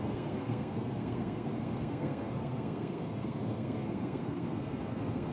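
Steady engine and airflow noise inside a jet airliner's cabin on its final descent to landing.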